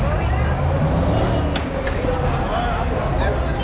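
Chatter of passersby on a busy pedestrian walkway, no words clear, over a steady low rumble of street traffic.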